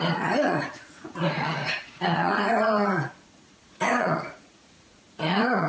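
Small dog growling and barking in play, in about five short drawn-out bursts with gaps between them.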